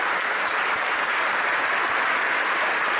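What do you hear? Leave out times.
Audience applauding, a steady, loud round of clapping that holds throughout.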